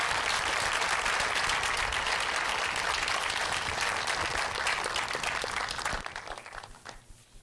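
Audience applauding: many hands clapping together in a dense patter that dies away about five and a half seconds in, leaving a few scattered claps.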